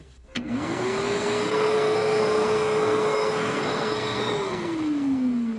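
Bosch GAS 10 PS wet/dry extractor's 1100 W suction motor, run in blower mode with the hose in the exhaust port. It is switched on about half a second in and spins up with a rising whine, then runs steadily with rushing air. Near the end it is switched off and winds down with a falling whine.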